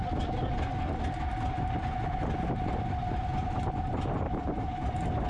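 Boat engine running steadily: a low rumble with a rattling clatter and a steady whine over it.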